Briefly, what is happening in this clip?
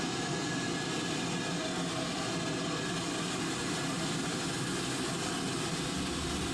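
Steady rushing roar from BR Standard Class 5 steam locomotive 73156, even throughout, with no clear exhaust beat.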